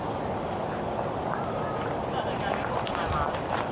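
Steady high-pitched drone of insects, with a few short, faint chirps and ticks in the second half.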